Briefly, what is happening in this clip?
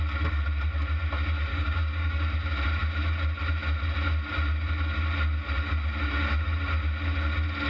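Kart cross buggy's engine running steadily at low revs, heard from the camera mounted on the car.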